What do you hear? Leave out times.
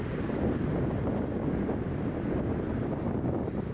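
Boeing 747 freighter's four jet engines running close by as it taxis, a full hiss with a high whine.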